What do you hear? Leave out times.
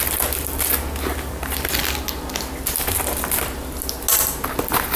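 Small cardboard shipping box being handled, slit with a box cutter and pulled open: irregular crackling, rustling and tearing of cardboard.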